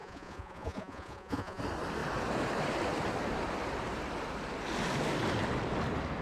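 Small sea waves washing and swirling around the legs in shallow surf, with wind on the microphone; the wash surges louder about five seconds in and then eases.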